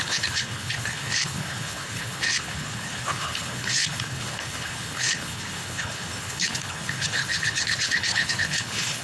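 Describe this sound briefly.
Flint blade sawing back and forth in a wet scored groove in an antler: runs of quick, rasping scrapes.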